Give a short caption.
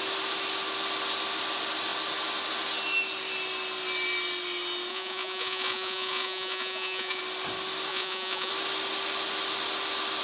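Table saw running with its blade cutting a 2x4 block as the piece is turned on a circle-cutting jig; a steady motor hum that wavers slightly in pitch, under a rasping cut that swells and eases as the wood is fed in.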